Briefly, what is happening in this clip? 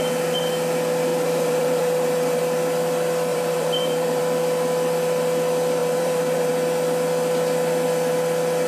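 CNC milling machine spindle running with a steady whine, having just come up to speed, as it finishes an aluminium part with a small ball end mill under a mist-coolant spray.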